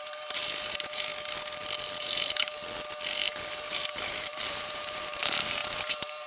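Loose cut-out pieces of kauri pine being worked free by hand from a freshly CNC-carved panel: scratchy wood-on-wood rubbing with many small clicks and knocks, over a faint steady hum.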